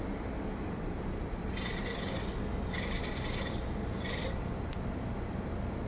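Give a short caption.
Electrode sharpener of an RDE oil spectrometer running steadily.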